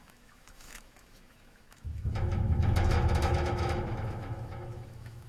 Povoa Das Leiras, Portugal, goat banging on a metal door - PovoaDasLeirasGoatDoor
Povoa Das Leiras, stable with a metal door and a goat behind, world listening day, recorded together with Ginte Zulyte.
18 July 2012